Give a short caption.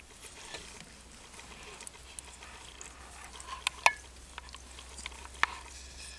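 Siamese mother cat and her young kittens shifting about in their bedding: faint rustling.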